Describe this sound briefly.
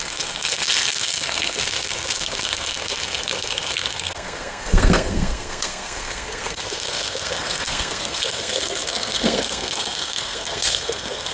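A block of bacon sizzling on the hot grill of a small wood-burning box stove.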